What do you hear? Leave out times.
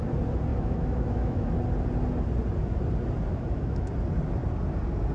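Mercedes-AMG GLE 53's 3.0-litre inline-six accelerating hard at full throttle, heard from inside the cabin.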